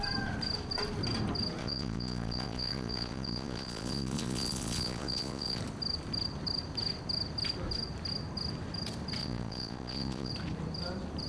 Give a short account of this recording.
Bamako - Mali, Déambulation matinale - ambiance